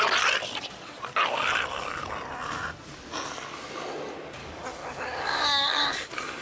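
A Shiba Inu snarling and crying out as it fights against the leash, a sign of its aggression at being restrained. There are two sharp outbursts in the first two seconds, then a long wavering high-pitched cry near the end.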